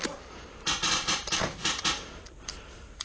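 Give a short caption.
Airsoft rifle firing.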